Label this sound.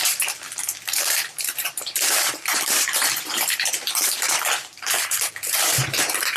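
foil wrapper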